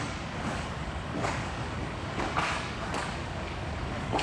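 Roller hockey play in a large hall: about five sharp clacks of sticks hitting the puck and the floor, roughly one a second, over a steady background noise.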